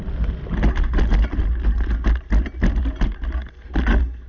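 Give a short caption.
Mountain bike riding fast on a dirt singletrack: steady wind rumble on the microphone over the tyres and the bike's rattle.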